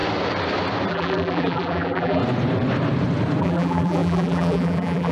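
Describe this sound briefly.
Loud, steady jet noise from the Canadian Snowbirds' formation of nine CT-114 Tutor jets flying low overhead.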